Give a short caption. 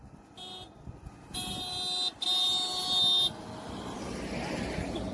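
Road traffic: a vehicle goes past.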